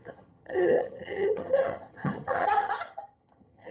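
Laughter in repeated bursts, with a short dull bump about two seconds in.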